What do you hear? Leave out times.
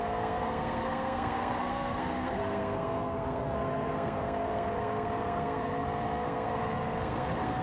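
McLaren 12C's twin-turbo V8, through a Milltek exhaust, driven flat out on track.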